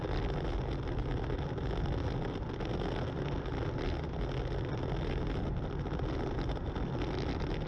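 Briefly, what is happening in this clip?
Steady rush of wind buffeting a bicycle-mounted camera's microphone while riding at about 20 mph, with quick uneven gusts.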